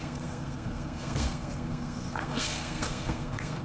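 Pages of a hardcover picture book being turned by hand: one quiet thump about one and a half seconds in, then paper rustling and a couple of brief squeaks.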